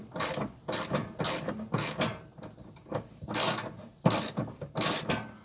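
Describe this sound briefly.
Hand socket ratchet clicking in quick runs, with short pauses, as a fuel-tank strap bolt is loosened.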